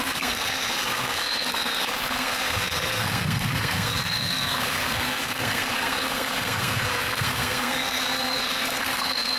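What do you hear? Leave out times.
Outdoor ambience.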